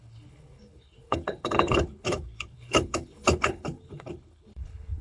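Metal wheel spacer clinking and knocking against the hub and its wheel studs as it is pushed on by hand: a quick, irregular run of about ten sharp metallic knocks lasting about three seconds, after which a steady low rumble takes over.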